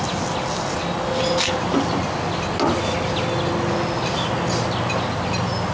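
Two sharp knocks about a second apart, the second louder and briefly ringing, over a steady outdoor background hum: a paintbrush knocking against the rim of a metal paint can while being loaded with paint.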